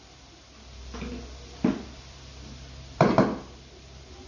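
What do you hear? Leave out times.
Wooden spoon stirring and scraping boneless mutton pieces and garlic-ginger paste around a metal karahi, over a steady faint sizzle of the meat frying.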